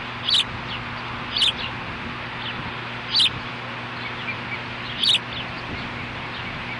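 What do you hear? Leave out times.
Ospreys at the nest calling.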